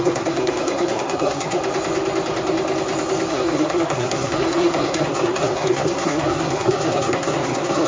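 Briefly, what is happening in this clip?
CNY E960 computerized sewing and embroidery machine running steadily at speed, its needle working in a fast, even rhythm while sewing a buttonhole stitch.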